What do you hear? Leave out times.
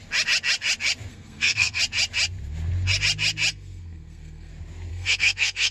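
Magpie chattering.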